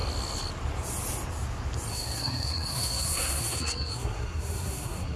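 An insect trilling outdoors: a thin, steady high-pitched tone, briefly at the start and again for about two seconds from about two seconds in, over a low background rumble.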